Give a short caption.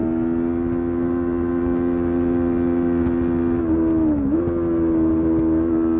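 A 300-class racing motorcycle's engine, heard from the bike itself, running at high revs under load.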